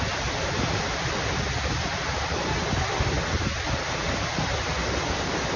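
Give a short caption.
Waterfall pouring into a rocky pool: a steady, dense rush of falling water.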